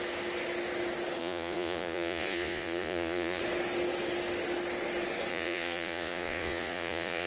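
Passenger aircraft engines running steadily, an even engine noise with a single steady tone beneath it and no rise or fall in level.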